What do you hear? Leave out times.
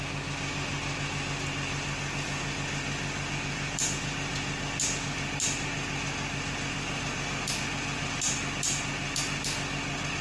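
Steady low mechanical hum throughout.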